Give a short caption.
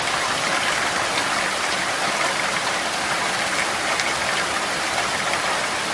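Steady rain falling on spruce trees, an even hiss of drops on needles and branches.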